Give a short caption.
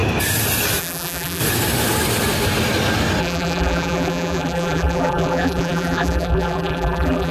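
Narrow-gauge passenger coaches of the Molli steam railway rolling past at close range, a steady rumble of wheels on the rails.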